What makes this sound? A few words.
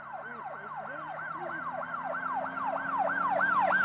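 siren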